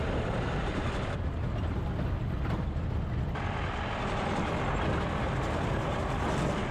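Off-road jeep driving along a rough track: engine and tyre noise as a steady low rumble, with no pauses.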